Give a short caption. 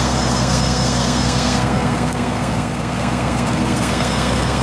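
The Cummins 5.9-litre inline-six diesel of a 2003 Blaw-Knox PF-5510 asphalt paver running at a steady speed. A steady high whine sits above the engine note.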